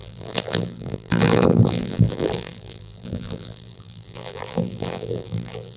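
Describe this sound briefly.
Rustling, crinkling and clicks as duct tape and padding are cut and pulled off a calf's leg splint. The sounds come in irregular bursts.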